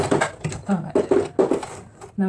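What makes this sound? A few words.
sewing machine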